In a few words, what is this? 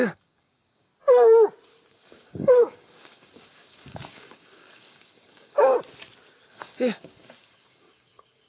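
dog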